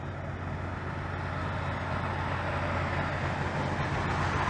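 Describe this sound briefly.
Steady low machinery hum.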